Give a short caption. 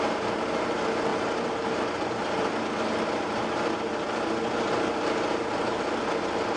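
Metal lathe running with a steady hum of motor and gearing while its carbide tool cuts a 12L14 steel workpiece.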